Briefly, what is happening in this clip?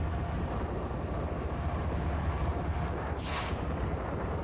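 Diesel-electric freight locomotive pulling slowly past at close range, its engine running with a heavy, deep rumble.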